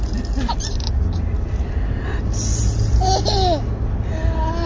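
Baby laughing and babbling in a few short bursts, with a low steady rumble of the car underneath.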